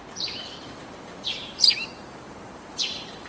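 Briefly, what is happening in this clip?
Sparrows chirping.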